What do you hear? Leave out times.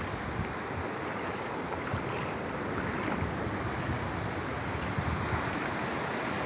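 Sea surf washing up a flat sandy beach.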